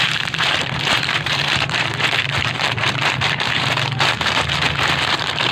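Continuous crinkling and crackling of paper and plastic as handmade paper squishies and their plastic bags are handled and squeezed.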